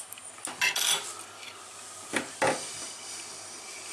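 Small metal fly-tying tools clicking and clinking: a few light ticks, one sharp click about a second in, then two softer clinks a little later.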